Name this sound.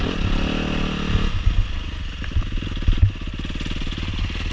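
dirt bike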